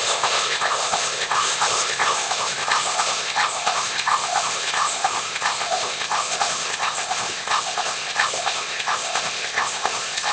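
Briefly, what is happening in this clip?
A Ty2 class 2-10-0 steam locomotive working a passenger train past at close range, with a steady hiss of escaping steam over the beat of its exhaust.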